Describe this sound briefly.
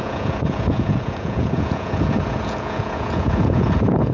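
A vehicle engine running steadily at idle, with wind buffeting the microphone in irregular gusts.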